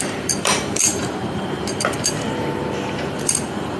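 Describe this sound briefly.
A few light clinks and taps of a utensil against a glass and a metal tray as toppings are added to a glass of lassi.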